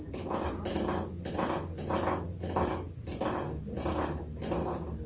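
Wooden malacate spindle spun with its tip in a small bowl, scraping in an even rhythm of about two or three strokes a second as it is twirled to spin cotton into thread.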